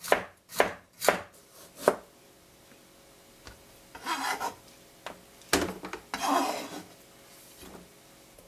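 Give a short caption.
Kitchen knife chopping vegetables on a cutting board.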